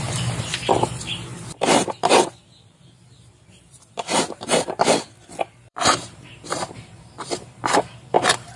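Coconut flesh scraped against the serrated metal blade of a hand coconut grater in short rasping strokes. The strokes come about two a second, with a pause of about a second and a half near the start.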